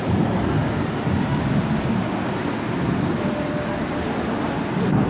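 Distant fireworks shell exploding once, a single sharp boom about four and a half seconds in, over the steady hum of street traffic.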